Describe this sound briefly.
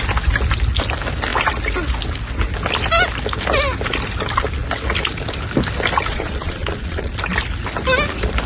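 Water pouring and dripping off a wet baby monkey into a plastic basin of water, with a few short squeaky calls from the baby monkeys.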